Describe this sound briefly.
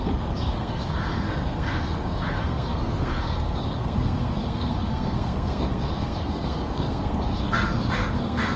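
Crows cawing over a steady low background rumble.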